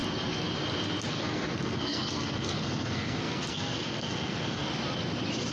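Steady low rumble of outdoor background noise, with a faint thin high tone that comes and goes and a few light ticks.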